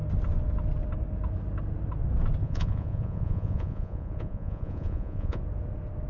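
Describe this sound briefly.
Volvo FH truck driving in town, heard from inside the cab: steady engine and road rumble with a faint whine that shifts in pitch a few times, and frequent sharp clicks and rattles.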